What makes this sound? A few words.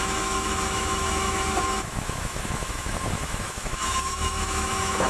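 band saw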